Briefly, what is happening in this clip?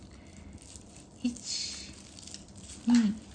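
Polyethylene raffia (suzuran) tape crinkling and rustling as it is pulled through a crochet hook to make chain stitches.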